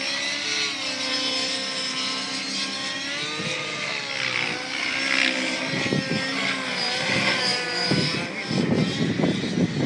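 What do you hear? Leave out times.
700-size radio-controlled helicopter flying aerobatics, its engine and rotor whine rising and falling in pitch as it swoops.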